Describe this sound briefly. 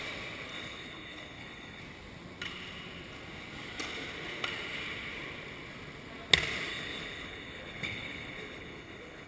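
Badminton rackets striking a shuttlecock during rallies.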